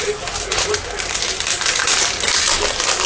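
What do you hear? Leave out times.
Clear plastic shrink wrap being peeled and torn off a sealed trading card box and crinkled in the hands.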